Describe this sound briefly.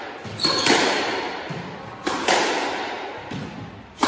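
Solo squash rally of backhand straight drives.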